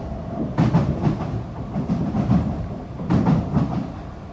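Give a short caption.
C151B MRT train heard from inside the car.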